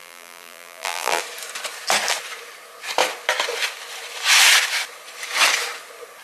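Cardboard box being opened and handled: a string of sharp knocks and crinkling rustles, with a longer rustle about four and a half seconds in.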